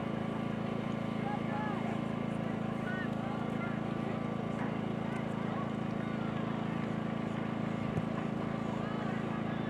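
Steady low hum with faint, distant shouts and calls of soccer players across the field. A single short thump comes about seven and a half seconds in.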